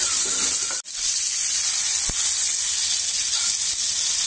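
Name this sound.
frying food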